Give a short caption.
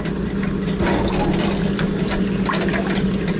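Stovetop burner turned to high under a pot of water and rice: a steady hum that slowly grows louder, with irregular light ticking as the pot heats.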